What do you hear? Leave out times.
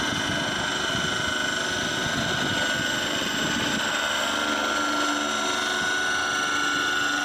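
Radio-controlled scale model of a Boeing Vertol 234 tandem-rotor helicopter in flight: a steady high whine from its drive and twin rotors. Wind rumbles on the microphone now and then.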